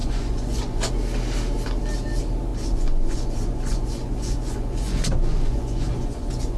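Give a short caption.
Baseball trading cards being flipped and slid off a hand-held stack one by one, soft card-on-card rubbing with occasional light taps, over a steady low hum.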